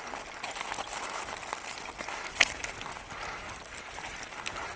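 Unicycle tyre rolling over a loose, stony downhill track: a steady rough noise with scattered clicks of stones and one sharper knock about halfway through.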